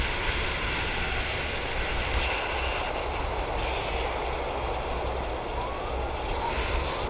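Wind rushing over the camera and a Honda CBR sport bike's engine running at speed on an open road, a steady rush with a low rumble. The high part of the rush drops away suddenly near the end.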